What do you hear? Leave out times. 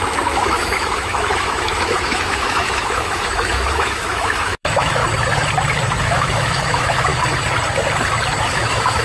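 Shallow river running over stones.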